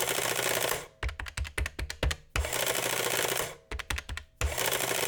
Sound effects > Objects / House appliances
A TI 5045II electric calculator being used to generate a paper tape. Minimal processing mostly minor noise reduction and level balancing. Lots of data entry on keypad, so edit out the number of entries you want and then add a paper rip to the end if desired. You can find paper rips at: #2:13 #2:56 #2:59 #3:04 Recorded on Zoom F6 with AT2020 microphone.
adding, Calculator, machine